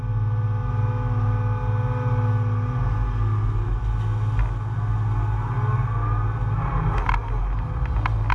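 John Deere 200 excavator's diesel engine running under load as the bucket lifts a clump of mud and roots out of the pond and the machine swings to the spoil pile, with a rising hydraulic whine about five and a half seconds in. A few sharp clanks come near the end.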